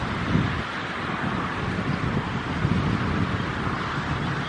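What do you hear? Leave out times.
Wind buffeting the microphone, a rough rumbling noise.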